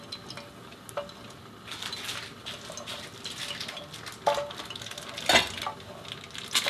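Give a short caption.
Garlic cloves frying gently in olive oil in a pan, a soft sizzle, with a few clinks and knocks of pots and utensils.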